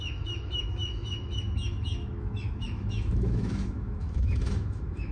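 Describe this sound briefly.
Budgerigars chattering: a steady stream of quick, high chirps and warbles from several birds.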